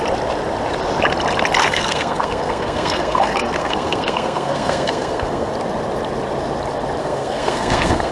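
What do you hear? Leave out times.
Fast-flowing river water rushing steadily.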